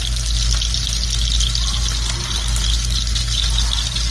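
A pan of half-and-half Alfredo sauce heating on the stove: a steady sizzle with fine crackling, over a low steady hum.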